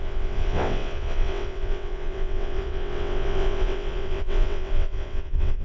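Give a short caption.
Kubota SSV75 skid steer's four-cylinder diesel engine running.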